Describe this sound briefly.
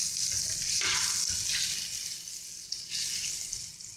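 Butter sizzling as it melts in a small saucepan on a gas burner, stirred with a metal spoon that clicks against the pan a few times.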